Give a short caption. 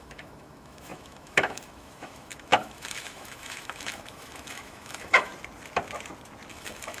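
Scissor jack being hand-cranked with a rod-type crank handle to raise a car: about a dozen sharp clicks and knocks at irregular intervals as the crank turns in the jack's eye.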